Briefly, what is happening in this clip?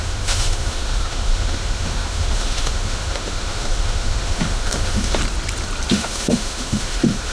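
Water pouring from a plastic jug onto loose forest soil, splashing and trickling steadily, with short glugs from the jug now and then.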